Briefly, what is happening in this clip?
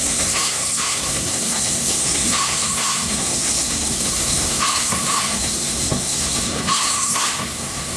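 Small steam locomotive running with a steady hiss of steam.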